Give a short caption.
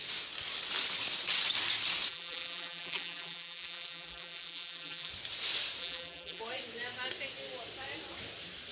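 Bare feet walking on dry fallen leaves and dirt, a short rustle at each step at uneven intervals.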